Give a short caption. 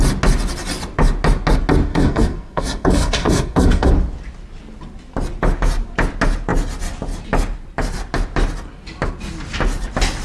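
Chalk writing on a blackboard: quick, dense taps and scratches of the chalk stick as characters are written stroke by stroke, in runs broken by brief pauses.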